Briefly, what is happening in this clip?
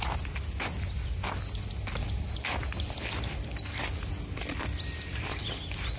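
Footsteps through a field under a steady, high insect drone.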